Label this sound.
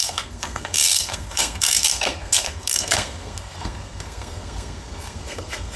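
ratchet wrench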